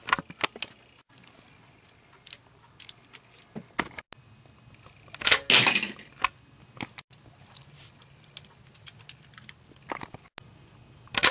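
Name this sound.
toy crossbow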